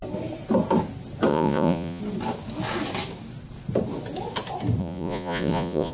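Drill press running while drilling 5/16 inch holes through aluminium C-channel, with irregular knocks and rattles as the metal channel is shifted and set on the table between holes. The loudest clatter comes about a half to one and a half seconds in.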